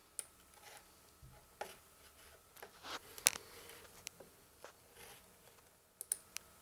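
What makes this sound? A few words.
laptop touchpad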